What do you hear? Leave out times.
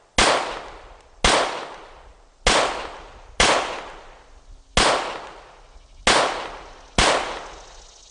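Customized Glock 17 Gen 3 9mm pistol fired in a slow, steady string.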